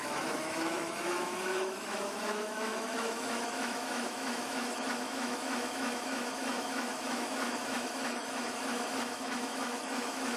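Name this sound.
stand mixer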